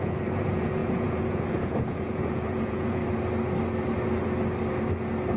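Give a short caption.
Scania DC09 9.0-litre diesel engine of a Scania N230UB bus running with a steady drone.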